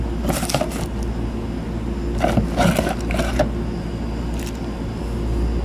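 Rustling and crinkling of plastic sheeting and product packaging being handled, in short bursts about half a second in and around two and a half seconds in, over a low steady hum.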